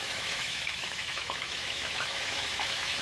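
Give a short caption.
Mojarra fish frying in hot oil in a skillet: a steady sizzle that swells up as the fish goes into the oil.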